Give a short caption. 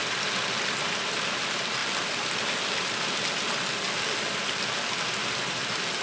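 Heavy rain mixed with pea-sized hail pouring down in a steady, dense hiss.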